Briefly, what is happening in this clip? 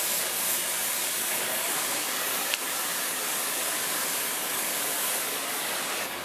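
Drill press motor running with a steady hum while the bit cuts into an ironwood handle block, heard in several takes joined by abrupt cuts.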